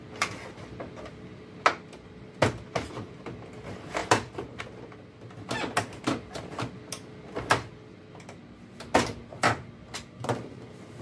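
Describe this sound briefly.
Plastic snap latches on a Xerox WorkCentre 3335/3345 scanner's glass frame being pried loose one after another: a series of sharp plastic clicks and knocks at irregular intervals, over a faint steady hum.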